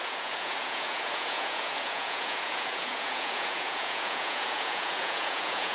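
Heavy rain falling on a corrugated sheet porch roof, a steady, even hiss with no break.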